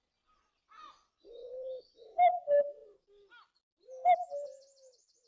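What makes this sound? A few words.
cuckoo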